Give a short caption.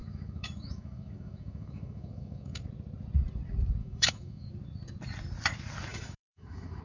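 Metal tent poles and stakes clinking and rattling as they are handled, with a few sharp clicks.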